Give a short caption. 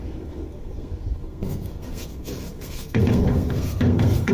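A silicone spatula stirring and scraping grainy sugar in oil around the bottom of a metal pot, in irregular knocks and scrapes.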